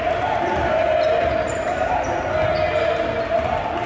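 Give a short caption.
A basketball being dribbled on a hardwood gym floor, with short repeated bounces, over the voices of players and spectators in the gym.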